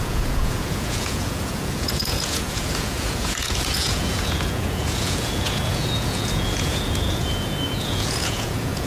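Hands rummaging through a cloth handbag: a few soft rustles and small clicks of things inside it, the loudest about three seconds in.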